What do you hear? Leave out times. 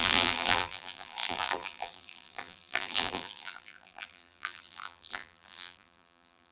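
Washing up at a kitchen sink.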